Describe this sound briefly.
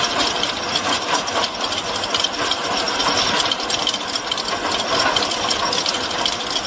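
Forestry mulcher head grinding through brush and small trees: a steady, dense rattling clatter of cutter teeth tearing into wood, with chips and debris flying.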